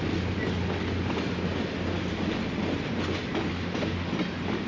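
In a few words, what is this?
passenger train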